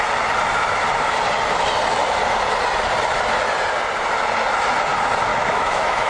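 A long freight train of covered bogie box wagons rolling past close by, with the steady loud noise of wheels running on the rails.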